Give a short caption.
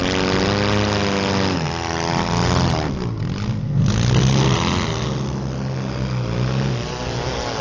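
A compact demolition derby car's engine revving up and down over and over as the car is driven hard, heard close up from the car's own hood.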